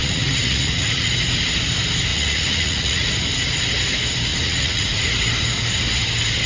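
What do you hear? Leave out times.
A steady summer-night chorus of crickets, a dense high-pitched trilling with no breaks. A low steady hum runs underneath and fades briefly a few times.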